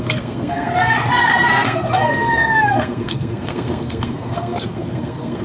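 A rooster crowing once, starting about half a second in and lasting a little over two seconds, its pitch rising and then falling away at the end. Faint mouth clicks from chewing run underneath.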